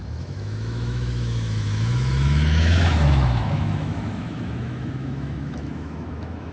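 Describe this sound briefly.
Road traffic on a city street: engines running and vehicles driving past.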